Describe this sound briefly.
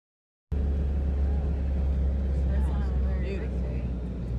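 A moving bus heard from inside its cabin.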